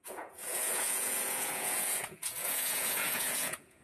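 Shakti S5 electric high-pressure washer (1900 W) spraying in trigger-pulled bursts: the motor-driven pump hums under the hiss of the water jet. It breaks off briefly about two and a half seconds in and stops again near the end.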